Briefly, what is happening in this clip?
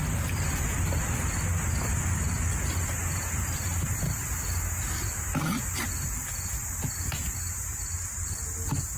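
Insects droning steadily at a high pitch.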